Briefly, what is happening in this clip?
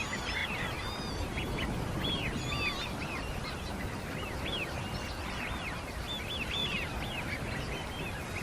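A flock of birds calling continuously, with many short, overlapping calls.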